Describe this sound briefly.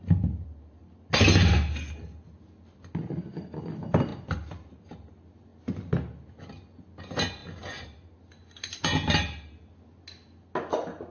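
Socket ratchet turning a gear puller to draw the finned flywheel pulley off an air compressor pump's crankshaft: irregular ratchet clicks, scrapes and metal clinks.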